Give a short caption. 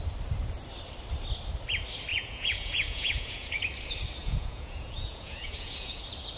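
Several songbirds calling and singing in the trees: short repeated notes and rapid trills, overlapping, over a low uneven rumble on the microphone.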